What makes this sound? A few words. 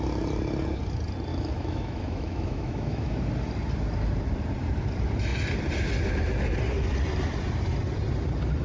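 engine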